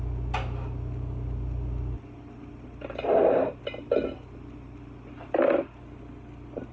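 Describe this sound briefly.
Kitchen food-prep handling: scattered short rustles and knocks as greens and a plate of raw meat are handled on the counter.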